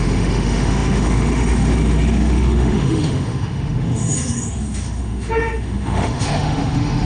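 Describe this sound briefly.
Natural-gas Mack LE refuse truck with an Amrep Octo automated arm.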